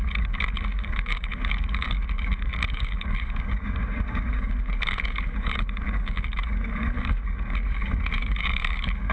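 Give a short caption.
Mountain bike riding fast down a loose gravel and stone track: a steady wind noise on the camera's microphone mixed with tyre crunch and many small knocks and rattles from the bike over the stones.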